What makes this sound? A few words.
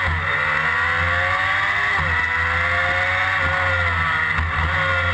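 race car engine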